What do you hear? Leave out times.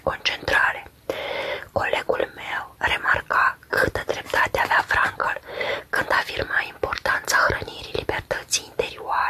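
A woman reading aloud in a whisper: her voice is reduced to whispering by severe laryngitis.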